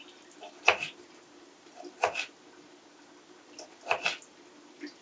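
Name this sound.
knife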